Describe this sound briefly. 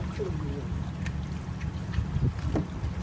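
Steady low rumble with a few faint, scattered clicks and scrapes from a dog nosing at wet concrete and water around a stranded fish.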